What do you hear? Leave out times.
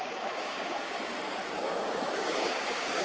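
Ocean surf washing on a beach: a steady rushing that slowly swells and eases.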